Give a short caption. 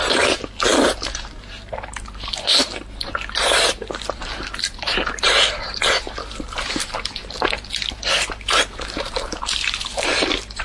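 Close-miked eating.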